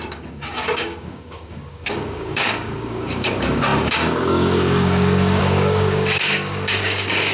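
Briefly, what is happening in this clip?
Metal clicks and clanks of a padlock being opened and the steel slide bolt of an iron gate being drawn back.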